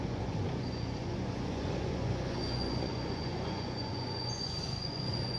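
Market street background noise with a low hum, and a thin, steady, high-pitched whine that grows stronger about two and a half seconds in.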